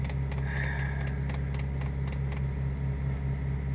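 Steady low hum of an idling car engine, with a run of light, irregular ticks, about three or four a second, that stops roughly two and a half seconds in.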